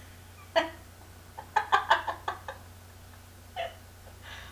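Indian ringneck parakeet making a few short calls and clicks: one about a second in, a quick cluster around two seconds, and two more near the end.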